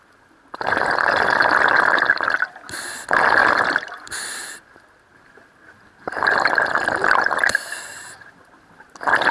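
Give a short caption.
Scuba regulator underwater during slow breathing.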